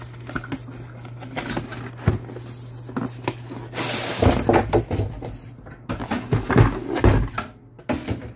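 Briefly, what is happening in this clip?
Cardboard box being handled and opened: scattered knocks and clicks.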